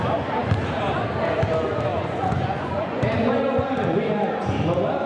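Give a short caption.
A basketball being dribbled on a hardwood gym floor, bounce after bounce, under the steady chatter of a crowd of people.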